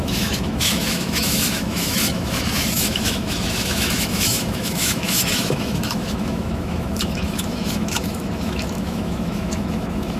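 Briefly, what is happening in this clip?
A man biting into and chewing a crispy fried chicken sandwich, with crunching and the rustle of paper wrappers, inside a car cabin. A steady low hum sits underneath.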